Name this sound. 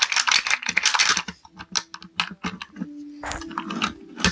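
plastic bricks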